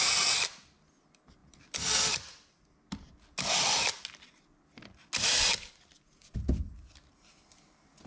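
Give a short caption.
Cordless drill with a countersink bit chamfering mounting holes in a PVC board.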